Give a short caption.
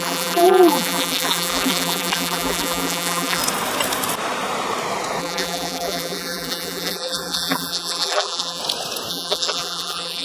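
Food sizzling on a hot stone slab, with scattered sharp crackles.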